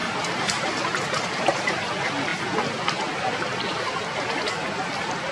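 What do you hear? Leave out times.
Water trickling and lapping, with many small splashes and drips scattered throughout, as monkeys wade and paddle in a shallow pool.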